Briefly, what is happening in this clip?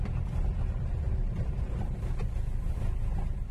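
A car's engine and road noise while driving.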